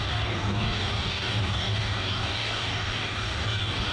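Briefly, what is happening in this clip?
Dominator gyroplane's pusher engine and propeller running steadily, with wind rushing past the open cockpit, through a landing approach low over the runway.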